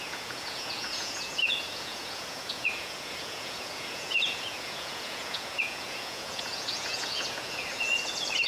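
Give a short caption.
Forest bird ambience: many short, high bird chirps scattered throughout over a steady high hiss.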